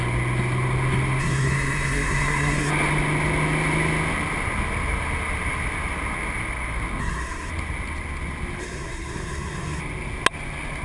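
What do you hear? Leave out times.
Cobra's V8 engine pulling uphill under load, heard from on board with wind rush.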